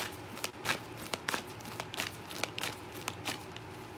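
A deck of large oracle cards being shuffled by hand: an irregular run of light clicks and flicks of card stock.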